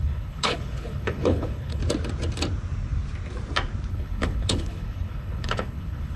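Scattered light clicks and taps of multimeter test probes touching terminals and sheet metal inside a heat-pump condenser cabinet during high-voltage-to-ground checks for a direct short, over a steady low rumble.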